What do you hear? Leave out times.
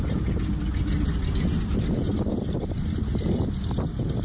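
Wind buffeting the microphone in a steady, loud rumble, with an engine drone beneath it.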